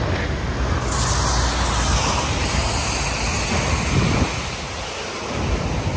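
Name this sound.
ocean waves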